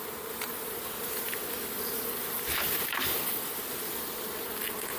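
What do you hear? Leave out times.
Honeybees buzzing steadily around an open hive, with a few sharp knocks and clicks.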